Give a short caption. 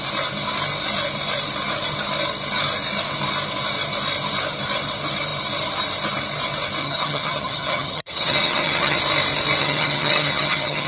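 Electric motor spinning a stone-polishing wheel, with an agate cabochon held against it: a steady whirring hum with a hiss.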